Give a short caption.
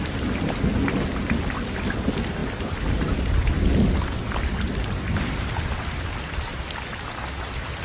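Steady rain with rolls of thunder.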